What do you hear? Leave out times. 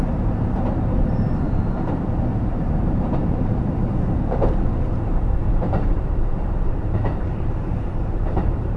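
KiHa 75 diesel railcar heard from on board while running: a steady low rumble of the diesel engine and running gear, with faint occasional clicks from the wheels and track.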